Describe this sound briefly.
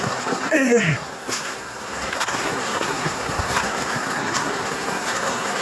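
Steady rush of a river's flowing water, an even hiss with no break.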